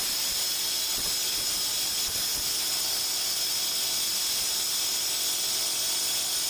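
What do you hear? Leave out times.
Makita EK6100 12-inch power cutter, its 61 cc two-stroke engine held at high revs, with the cutting disc grinding steadily through a concrete pipe.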